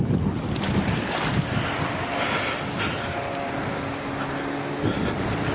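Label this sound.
wind and surf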